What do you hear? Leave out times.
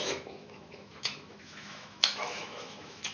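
Close-miked wet eating sounds: a bare hand squishing and mixing rice with curry, with chewing. A few short wet bursts come and go.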